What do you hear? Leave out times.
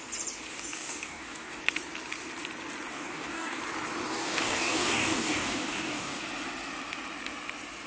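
Outdoor ambience in several takes.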